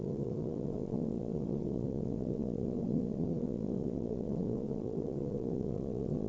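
Caterpillar hydraulic excavator's diesel engine running steadily as the machine works at demolishing a house, a loud even hum with no distinct crashes.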